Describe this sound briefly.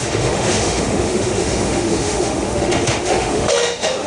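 Dish-pit pre-rinse sprayer hissing onto food containers and sheet pans.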